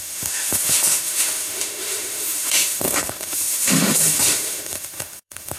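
A few scattered clicks and knocks, with two louder knocks about two and a half and four seconds in.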